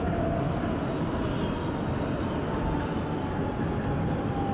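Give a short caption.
R160B Siemens subway car heard from inside, running steadily on the rails with a falling motor whine as it brakes into a station.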